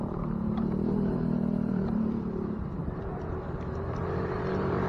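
A motor vehicle's engine running nearby, getting louder toward the end.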